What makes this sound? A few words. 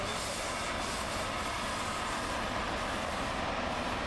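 freight train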